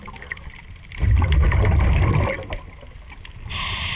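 Scuba breathing heard underwater: a low rumble of exhaled bubbles for over a second, then a brief hiss of the regulator on the inhale near the end.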